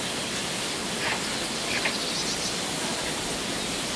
Field Recordings taken during the sunrising of June the 22nd on a rural area around Derriaghy, Northern Ireland
Zoom H2n on XY
Lisburn, UK, 22 June, ~07:00